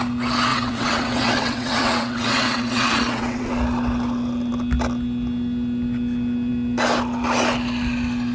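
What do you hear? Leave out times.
1/8-scale brushless RC buggy with a 1900 kV motor on 4S, driven on dirt: repeated bursts of electric motor whine and tyres spraying dirt as it accelerates and slides, with a steady hum underneath.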